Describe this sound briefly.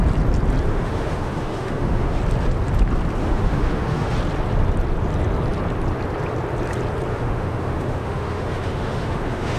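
A large ship's engines droning steadily as it passes.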